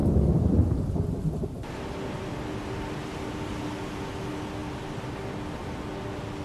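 Sound-design thunder rumbling low and loud, fading and then cut off about one and a half seconds in. It gives way to a steady rain-like hiss with a faint, even droning hum.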